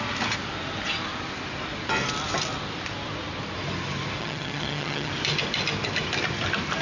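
Metal bowls clinking and knocking against metal, with the sharpest, ringing knock about two seconds in and a cluster of clinks near the end, over a steady background of street traffic.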